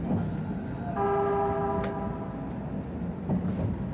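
Odakyu 3000-series electric train running, with a few rail-joint clicks. A little over half a second in, a horn sounds one steady note for about a second.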